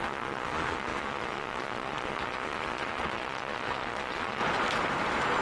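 Heavy rain falling, a steady hiss, with a few sharp drip ticks in the middle.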